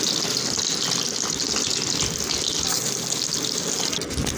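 Cubes of cooked egg sizzling and crackling in hot mustard oil in a kadhai, shallow-frying to set a crust. One sharp knock near the end.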